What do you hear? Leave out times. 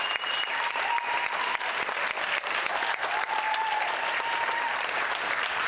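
Audience applauding, with a few long, high held tones over the clapping.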